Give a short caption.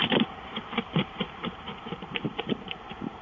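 Barn owls in a nest box.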